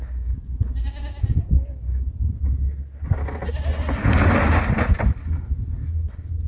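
A single short, wavering bleat from livestock about a second in, then a louder noisy rush of sound lasting about two seconds, over a steady low rumble.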